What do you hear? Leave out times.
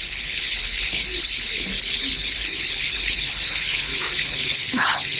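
Food sizzling steadily on a barbecue grill plate, an even hiss throughout, with faint voices in the background.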